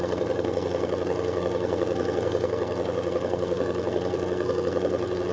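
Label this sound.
car engine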